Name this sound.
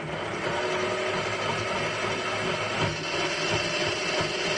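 RC car drivetrain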